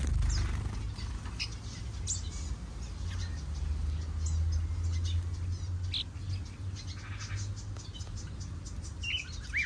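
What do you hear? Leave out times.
Small aviary birds (finches and white-eyes) chirping: short high chirps scattered throughout.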